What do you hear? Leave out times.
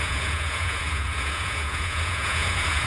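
Wind rushing over the camera's microphone on a moving motorcycle, with the bike's engine running underneath as a low rumble.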